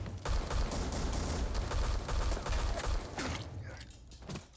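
Sustained rapid automatic gunfire, a dense roll of shots that thins out and fades over the last second or so.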